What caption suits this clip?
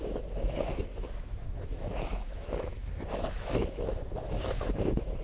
wood balls friction, scrape
Medium to small sized wooden balls rubbing against each other.